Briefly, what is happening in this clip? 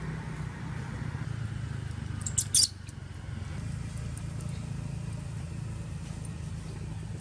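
Steady low mechanical hum.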